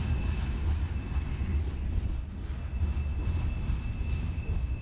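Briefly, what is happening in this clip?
Freight train of covered hopper cars rolling past close by: a steady heavy rumble of wheels on rail.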